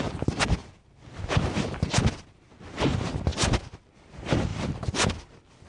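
Karate uniform sleeves swishing and snapping through five repetitions of a low block followed by a center punch. Each repetition gives a burst of cloth rustle ending in a sharp snap, about one and a half seconds apart.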